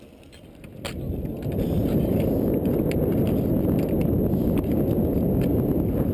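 Inline skate wheels rolling on rough asphalt, a loud steady rumble that builds from about half a second in, as the skater carrying the camera speeds up. A sharp click comes just before the rumble builds.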